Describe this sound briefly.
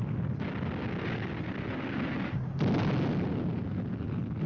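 Guided missiles' rocket motors firing at launch: a deep, noisy rumble that starts suddenly.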